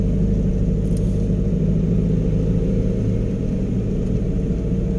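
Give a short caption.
A car's engine and road rumble heard from inside the cabin while driving a winding road.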